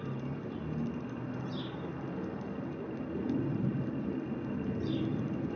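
Pigeon cooing low and soft, with three short high chirps from a small bird that fall in pitch: one right at the start, one near two seconds in, and one just after five seconds.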